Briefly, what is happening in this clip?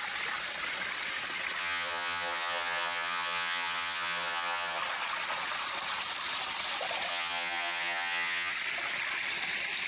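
Small, shallow stream trickling and babbling over stones and gravel.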